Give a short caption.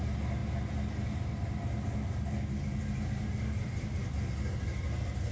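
Car engine idling steadily throughout.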